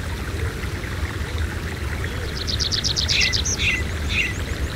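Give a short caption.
Songbirds singing.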